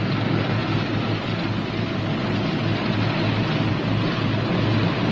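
The twin Pratt & Whitney R-2800 radial engines of a Northrop P-61 Black Widow running steadily at low speed on the ground, warming up after start.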